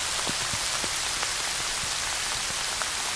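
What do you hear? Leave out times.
Steady rain falling, an even hiss with scattered drops and a few louder single drops.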